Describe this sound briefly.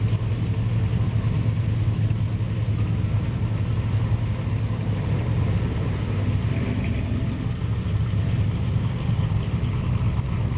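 A car engine running at a steady idle, a low even rumble that does not change.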